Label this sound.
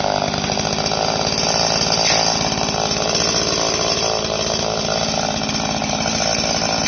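pole saw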